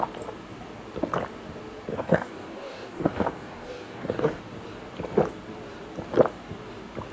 Sound effects > Human sounds and actions
Gulping a Glass of Water
Stereo recording close of a man chugging a full glass of water.